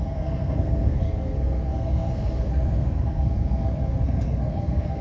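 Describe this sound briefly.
Inside a Class 350 Desiro electric multiple unit running at speed: a steady, deep rumble of wheels on rail with a constant hum over it.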